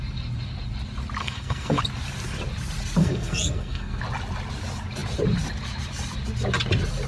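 Fishing boat's engine idling as a steady low hum, with a few scattered knocks and a short rising high squeak a little before the midpoint.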